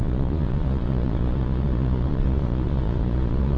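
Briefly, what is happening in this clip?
Cabin noise of a 2006 BMW 118i at a steady cruise of about 200 km/h. Its 2.0-litre four-cylinder petrol engine runs at high revs under wind and tyre rush.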